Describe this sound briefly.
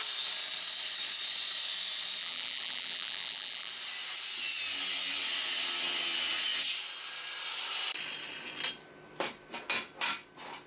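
Angle grinder cutting through steel angle iron.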